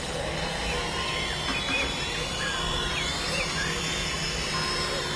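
Distant quadcopter's electric motors and propellers humming steadily in flight.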